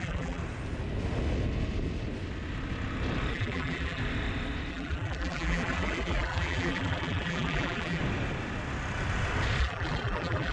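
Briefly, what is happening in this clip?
Motorcycle engine running while riding, its pitch rising and falling as the throttle changes.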